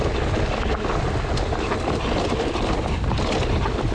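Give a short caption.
Mountain bike riding down a rough trail: wind rushing over the microphone, tyres rolling over dirt and rock, and the bike rattling and knocking over bumps.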